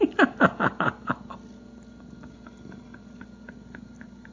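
House cat giving a quick run of about eight short calls, each falling in pitch, over the first second and a half, then going quiet.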